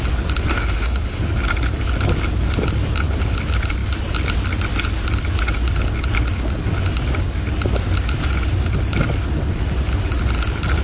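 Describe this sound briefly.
Bicycle being ridden, heard from the rider: a steady low rumble of wind on the microphone and tyres on the path.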